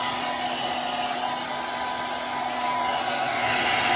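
Handheld hair dryer running steadily, a rush of air over a constant motor whine, blowing on hair. It gets louder near the end as the nozzle swings toward the microphone.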